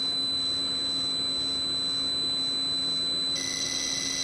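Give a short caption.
Sharp EL-5500III pocket computer's buzzer sounding the cassette data coming in as it loads a BASIC program through the CE-129P interface.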